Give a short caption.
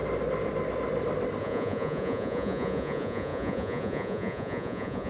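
Helicopter running.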